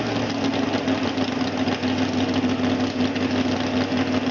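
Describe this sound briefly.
A vehicle engine idling steadily, with small shifts in pitch now and then.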